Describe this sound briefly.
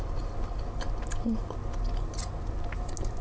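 Close-miked chewing of spicy instant cup noodles: soft wet mouth clicks and smacks, over a steady low hum.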